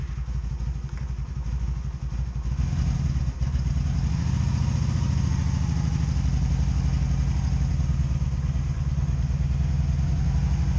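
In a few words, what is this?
motorcycle engine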